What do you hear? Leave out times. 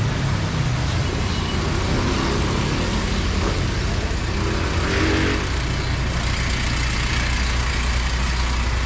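Roadside traffic: the steady low rumble of motorcycle and minibus engines running and passing close by, with the voices of passersby.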